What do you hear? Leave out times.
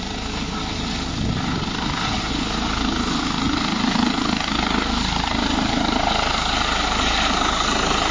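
An Airbus H145 helicopter's main rotor and turbine engines running as it approaches low and comes to a hover to land.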